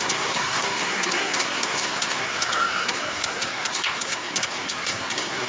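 Knife slicing wedges off a peeled crisp guava held in the hand, a quick irregular run of sharp cutting clicks, over steady street traffic.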